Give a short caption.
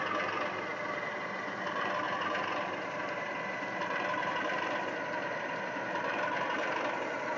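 Model Class 37 diesel locomotive's DCC sound decoder (LokSound with the Legomanbiffo Wensleydale sound project) playing the English Electric engine through an EM2 speaker as the locomotive runs slowly.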